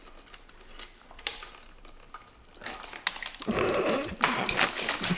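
A bundle of insulated wires being handled and pulled free by hand, with rustling, light clicks and scraping against the bike's plastic parts and frame; the handling gets busier and louder a little over halfway through.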